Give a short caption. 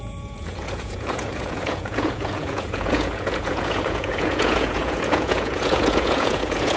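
Plastic toy dump trucks rolling over loose pebbles and gravel: a dense crunching, rattling clatter of wheels on stones. It gets louder as the trucks come closer.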